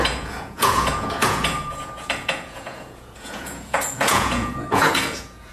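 Steel torsion shaft of a garage door being slid back through its new spring and bearings by hand: a string of metal knocks and scrapes, one of them leaving a short ring.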